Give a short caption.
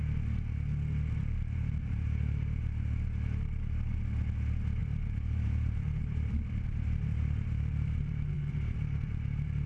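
Motorcycle engine running at a steady cruise while the bike rides along, with an even, unchanging drone.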